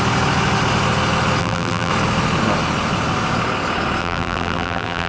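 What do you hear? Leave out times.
Road traffic driving past, a steady wash of tyre and engine noise.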